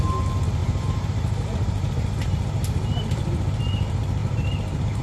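A heavy vehicle's engine running steadily with a low pitch, with faint voices in the background and a few short high chirps.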